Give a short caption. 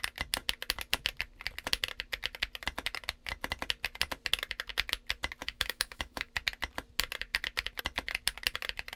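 Continuous fast typing on a Drop ALT High Profile mechanical keyboard fitted with Akko Lavender switches and SA-profile Oblotzky keycaps.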